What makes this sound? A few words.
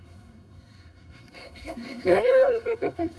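baby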